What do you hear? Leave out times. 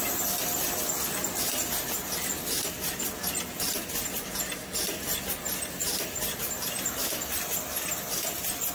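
Gelgoog spring roll production line running: a steady machine hum and whine, with a dense, irregular clatter of small clicks and ticks from its moving parts.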